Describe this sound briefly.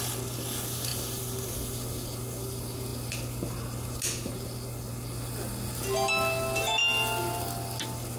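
Seafood broth simmering in a pot on a tabletop burner, a steady bubbling hiss over a low hum, while kitchen scissors and metal tongs snip and click as a whole octopus is cut up over the pot.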